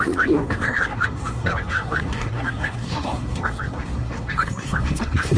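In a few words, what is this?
duck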